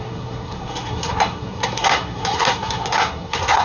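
Mini paint roller being worked back and forth in a plastic-lined paint tray to load it with paint: a run of short crackling clicks, starting about a second in.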